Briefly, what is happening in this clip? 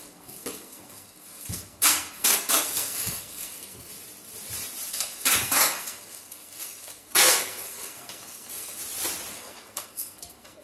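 Plastic bags rustling and crinkling as clothes and small items are rummaged through and handled, in irregular bursts.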